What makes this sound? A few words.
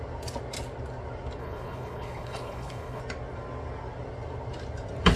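room hum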